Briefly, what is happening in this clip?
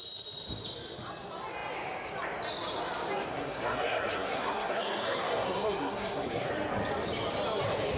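Basketball dribbled and bouncing on a hardwood gym floor during play, with voices of players and spectators talking and calling out throughout, the whole mix echoing in a large gym.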